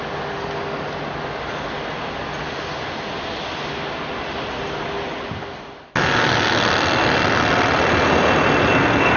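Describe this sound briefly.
Airbus A340-600's four Rolls-Royce Trent 500 jet engines.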